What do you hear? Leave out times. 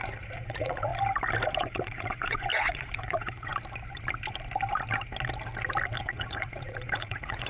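River water gurgling and bubbling as heard by a camera held underwater in a shallow, fast-flowing stream, muffled, with many irregular small ticks and knocks.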